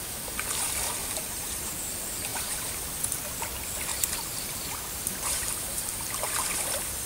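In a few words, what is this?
water splashing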